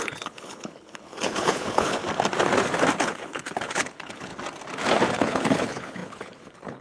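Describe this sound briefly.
Lump charcoal poured from a bag into a metal grill firebox, the lumps clattering against the metal and each other.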